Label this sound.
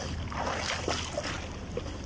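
swimming splash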